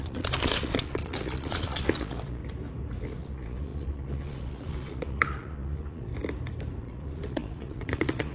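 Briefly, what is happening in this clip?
Mouth chewing and crunching green chili pistachio brittle: irregular small crunches.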